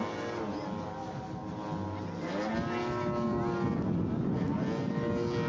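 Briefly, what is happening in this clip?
Engine of a giant-scale radio-controlled Corsair model plane running in flight overhead.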